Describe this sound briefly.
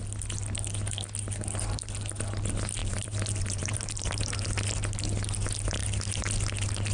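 Persian cat eating close to the microphone: continual irregular chewing and crunching clicks, over a steady low hum.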